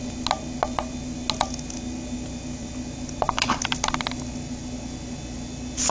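A few sharp clicks in two small clusters, about half a second in and about three and a half seconds in, over a faint steady hum; near the end, paper rustling as a page of a paper booklet is turned.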